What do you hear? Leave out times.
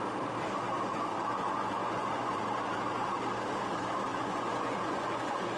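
Model train running along layout track: a steady rumble of wheels on rail and the locomotive's motor.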